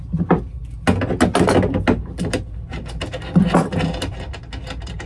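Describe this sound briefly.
Intermittent clicks, knocks and rattles of metal hand tools and paper-cutter parts being handled on a workbench.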